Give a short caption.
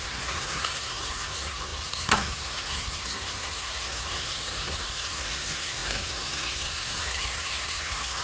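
Tilapia fillets frying in butter in a pan, a steady sizzle.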